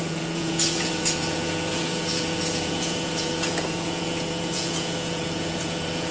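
Automatic facial tissue box packing line running: a steady machine hum, with a short high hiss roughly once a second as the pneumatic cylinders vent air.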